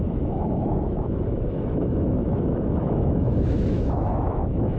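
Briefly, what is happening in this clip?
Breaking-wave whitewater rushing and churning around a surfer's GoPro camera, with water and wind buffeting the mic in a loud, steady roar.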